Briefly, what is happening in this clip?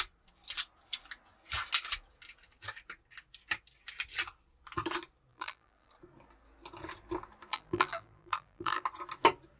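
Turban shells (sazae) clinking, clattering and scraping against each other and a hard surface as they are handled. The clatter comes in irregular clusters with short pauses.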